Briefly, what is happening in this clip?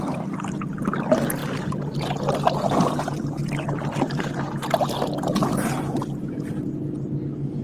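Electric trolling motor on a kayak humming steadily.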